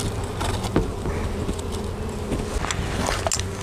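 Honey bees buzzing over an open hive, a steady hum, with a few light clicks about a second in and near the end.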